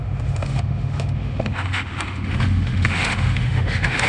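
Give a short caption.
A dog crunching on a dried cow ear.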